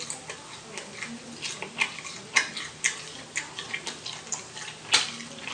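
Eating sounds from sucking and biting the meat out of a crab leg: wet mouth smacks, sucks and clicks coming irregularly, with sharper clicks about two and a half seconds in and again about five seconds in.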